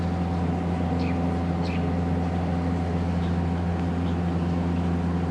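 A steady machine hum with several fixed tones over faint hiss, with no speech.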